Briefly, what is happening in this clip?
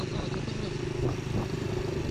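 Wind and road noise on a handlebar-mounted action camera's microphone while cycling at about 20–25 km/h.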